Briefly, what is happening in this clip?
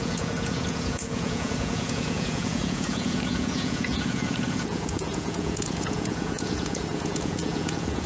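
Small wood fire crackling under a clay cooking pot, over a steady low rumble.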